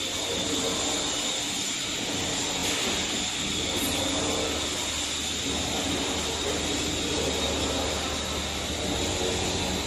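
Steady industrial machinery noise in a factory hall: a constant high whine over a low hum, unchanging in level.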